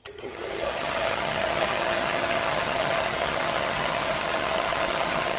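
RV furnace blower, a 12-volt DC motor with a new blower wheel, spins up about a third of half a second in with a couple of clicks as the ground lead touches the battery. It then runs steadily: an even rush of air with a steady hum.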